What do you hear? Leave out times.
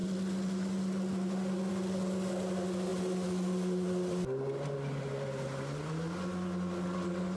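Evinrude MFE 55 two-stroke outboard with a jet pump running at high revs, pushing an inflatable boat at speed.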